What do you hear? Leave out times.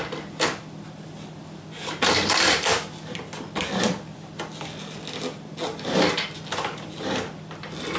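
Cofra steel-toe rubber boots stepping and stomping on hard plastic toys, a toy forklift and plastic blocks, on a tiled floor: irregular plastic knocks, creaks and clatters, some single and loud, some in quick clusters. A faint steady low hum runs underneath.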